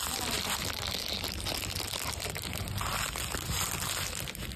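Dry fallen leaves crackling and rustling underfoot, an irregular run of small crunches.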